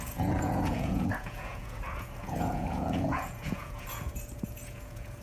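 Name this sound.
dog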